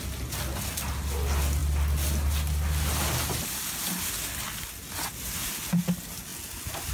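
A low steady rumble that stops about halfway. After it, dry weeds and brush rustle and crackle as they are handled, with a sharp knock a little after two-thirds of the way in.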